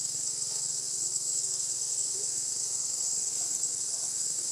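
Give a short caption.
Steady, unbroken high-pitched chorus of insects droning in the surrounding trees.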